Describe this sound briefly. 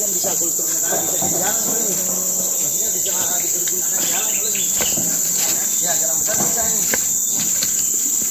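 Insects drone steadily in a continuous high pitch. Footsteps sound on a dirt path, and faint voices talk in the background now and then.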